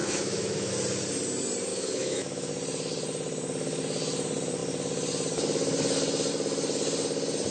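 Handheld angle grinder with a sanding disc running steadily as it sands the face of a wooden board, a motor whine with a gritty hiss over it.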